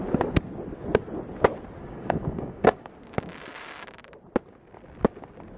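Fireworks bursting: a string of sharp bangs at irregular intervals. A hiss runs briefly in the middle and cuts off suddenly.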